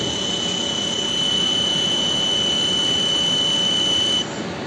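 Robot fiber laser welder at work on a steel part: a steady high-pitched whine over a hiss, which cuts off about four and a half seconds in.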